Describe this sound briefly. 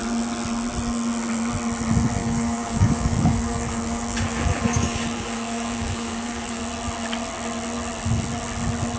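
Steady motor hum at one unchanging pitch, with gusts of wind buffeting the microphone.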